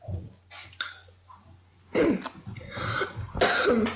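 A girl coughing in short bursts, the loudest about two and three and a half seconds in, over a steady low hum.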